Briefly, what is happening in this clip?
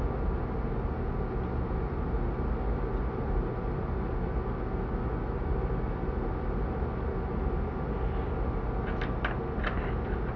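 Steady mechanical drone.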